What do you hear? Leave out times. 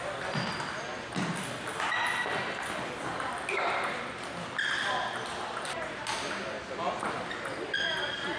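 Table tennis balls ticking off tables and paddles, an irregular scatter of short sharp pings from several tables in play in a large hall.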